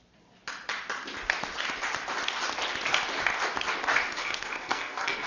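A small audience applauding, starting suddenly about half a second in and carrying on steadily.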